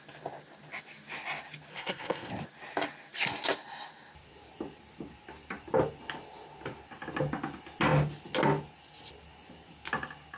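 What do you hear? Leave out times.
Intermittent taps, clicks and knocks of small parts being handled on a workbench: rubber bumpers being trimmed and fitted to a painted metal telephone base plate.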